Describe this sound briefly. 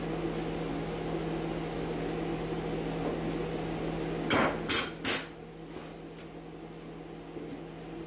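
Steady hum of an air scrubber running, broken by sharp knocks and clatters as wood strapping is pried off the bottom of a cinderblock wall. There are scattered single knocks.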